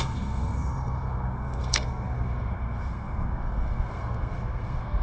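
Steady low outdoor rumble, with two sharp clicks about two seconds apart, one just after the start and one about two seconds in.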